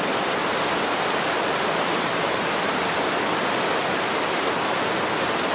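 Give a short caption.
Steady rain falling: an even, unbroken hiss of raindrops with no thunder.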